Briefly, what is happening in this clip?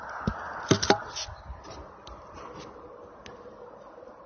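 Handling noise on a handheld phone's microphone: irregular clicks, scrapes and crackles, thickest through the first two-thirds, over a faint steady background hiss.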